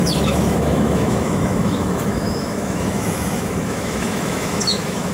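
Small songbirds at a backyard feeder giving brief high chirps: a few short downward-sliding calls near the start and again near the end. A steady low background hum runs underneath.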